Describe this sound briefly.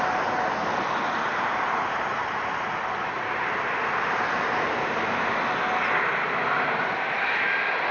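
Airbus A380 four-engine jet airliner flying low overhead on landing approach.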